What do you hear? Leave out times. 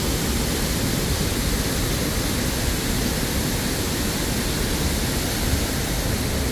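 Large waterfall: heavy river water pouring over rock ledges, a loud, steady rush of water.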